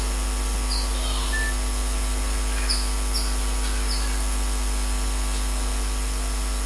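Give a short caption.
Steady low electrical mains hum.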